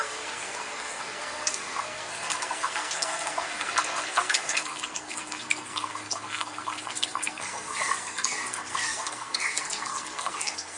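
Small bamboo-spout garden fountain, water trickling and splashing steadily in small irregular drips.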